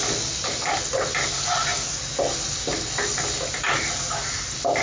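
Chopped onion and spices sizzling in hot oil in a non-stick kadhai as they are sautéed, stirred with a wooden spatula that scrapes and knocks against the pan now and then, most loudly about three and a half seconds in.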